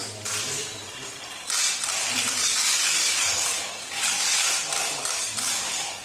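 A man's harsh, rasping breaths and low grunts, coming in several loud, hissing surges a second or two long.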